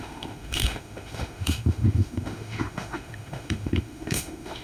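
Footsteps on a paved street: four sharp clacks at uneven spacing, with softer low thuds between them.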